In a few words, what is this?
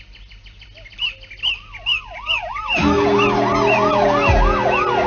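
siren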